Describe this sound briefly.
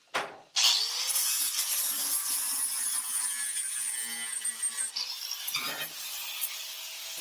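Angle grinder with a flap disc grinding fresh welds on a sheet-steel body seam.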